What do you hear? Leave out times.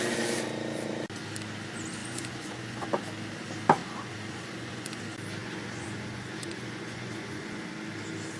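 Electric orbital sheet sander running steadily over a pine tabletop, with a few scraping surges as it is pushed across the wood.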